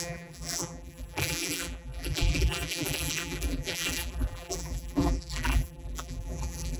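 Small printed circuit boards being picked up and handled by hand on a workbench, giving irregular light clicks, taps and rubbing.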